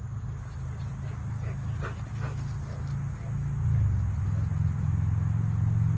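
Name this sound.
dog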